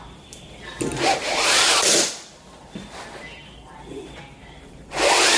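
Lift cord of a cellular shade pulled through its headrail, a rising zipping rush that ends in a sharp click about two seconds in. A second, shorter pull comes near the end.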